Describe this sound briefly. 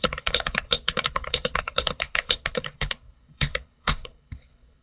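Continuous fast typing on an FL-Esports CMK98 mechanical keyboard fitted with linear Kailh Box Red switches and SA-profile double-shot PBT keycaps: a dense stream of keystrokes.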